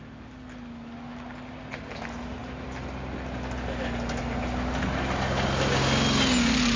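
A bus approaching from behind and passing close by. Its engine grows steadily louder, the engine note drops in pitch as it goes past about two-thirds of the way in, and then comes tyre and road noise as it drives on over the level crossing.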